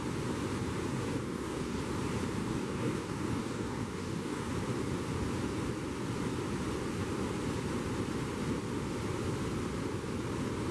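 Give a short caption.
River waterfall and rapids: white water pouring through a narrow rock gap and over boulders, a loud, steady rushing that never lets up.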